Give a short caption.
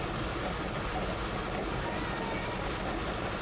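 Forced-draft pellet cook stove burning steadily, a continuous rushing roar of its fan-blown flame under a pot of water.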